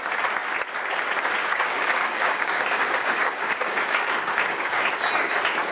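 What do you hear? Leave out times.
A crowd applauding: many hands clapping together in a steady, dense ovation.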